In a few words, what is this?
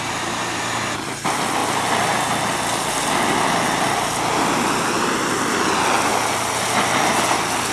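water spray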